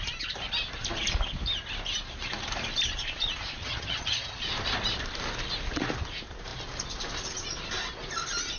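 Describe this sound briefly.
A mixed flock of aviary finches, zebra finches and Java sparrows among them, chirping constantly with many overlapping short, high calls, with wings fluttering.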